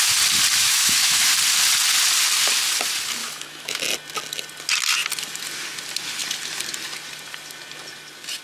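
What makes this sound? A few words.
ambient noise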